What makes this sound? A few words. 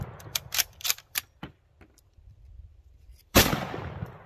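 rifle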